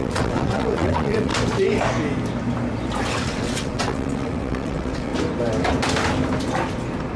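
A pigeon cooing low and short a few times, over a steady low hum, faint background voices and a few sharp knocks.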